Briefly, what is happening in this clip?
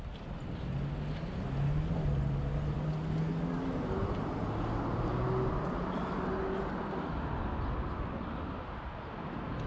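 City street noise from a moving bicycle: steady wind and traffic rush.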